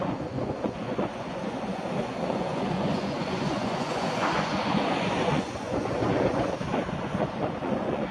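Wind rushing over a bicycle-mounted camera's microphone while riding, with constant small rattles and knocks as the bike goes over cracked, patched asphalt; the rush swells for about a second around four seconds in.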